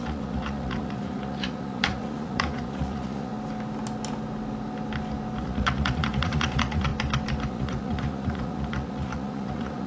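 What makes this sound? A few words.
computer keyboard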